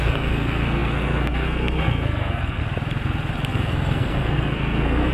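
Motorcycle engine running while riding, over a steady rush of wind and wet-road noise. The engine note shifts about two seconds in.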